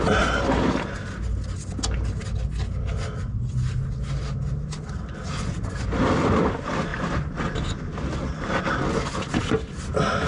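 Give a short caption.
Irregular metal scraping, rubbing and knocking as a loosened Duramax starter motor is worked and wiggled around in the tight space under the engine.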